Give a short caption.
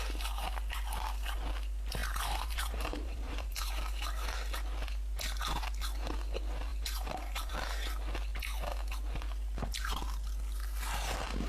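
Close-miked biting and chewing of frosty white ice chunks: a dense, irregular run of sharp crunches and crackles over a steady low hum.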